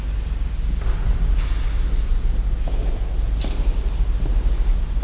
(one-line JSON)
{"title": "St.-Nikolai-Kirche, Alter Markt, Kiel, Deutschland - Quiet inside St. Nikolai church, Kiel, Germany", "date": "2017-10-02 15:07:00", "description": "Binaural recording, Zoom F4 recorder with OKM II Klassik microphone and A3-XLR adapter.", "latitude": "54.32", "longitude": "10.14", "altitude": "8", "timezone": "Europe/Berlin"}